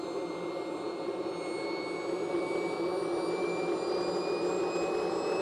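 Kingtech K-320 model jet turbine in a Pilot RC Viper running on the ground: a steady loud rush with a thin high whine that rises slowly in pitch from about one and a half seconds in as the turbine spools up.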